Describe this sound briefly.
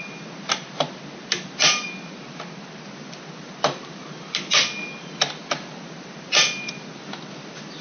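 Torque screwdriver tightening scope-ring screws.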